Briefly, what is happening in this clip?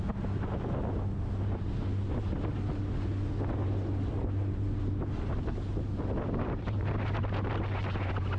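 Outboard motor of a small aluminium boat running steadily under way through choppy water, with heavy wind buffeting the microphone and water splashing against the hull.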